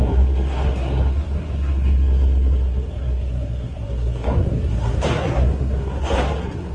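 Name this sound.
truck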